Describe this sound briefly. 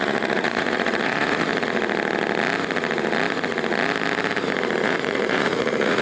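Tiny 38 cc 90-degree V4 model engine running with an uneven firing order, its speed wavering up and down as it is adjusted by hand.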